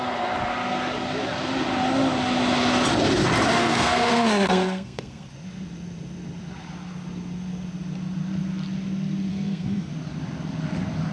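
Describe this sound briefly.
Rally cars at full throttle on gravel stages, passing one after another: each engine note climbs as a car approaches and drops in pitch as it goes by, with gearshifts in between.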